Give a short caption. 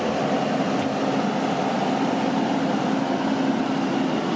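A 2001 Mack CH612 day cab tractor's diesel engine running as the truck drives off.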